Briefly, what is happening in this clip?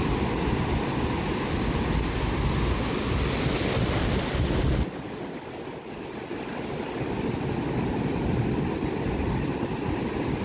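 Ocean surf breaking and washing up a beach: a steady rush of waves.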